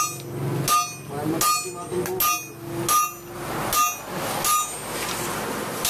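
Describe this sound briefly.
Hammers striking a red-hot steel blade, forged from a leaf spring, on an anvil.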